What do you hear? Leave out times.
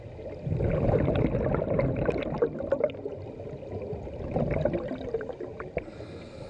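Scuba diver breathing through a regulator underwater: a short hiss on each inhale.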